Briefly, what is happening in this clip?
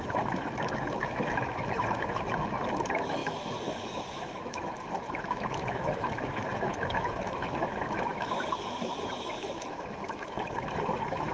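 Scuba diving underwater: a constant muffled rushing and bubbling of exhaled regulator bubbles.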